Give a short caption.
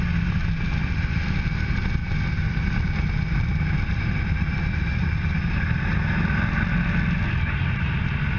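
Onboard sound of a motorcycle at speed on a racetrack: its engine running steadily under load.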